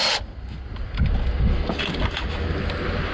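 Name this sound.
power tool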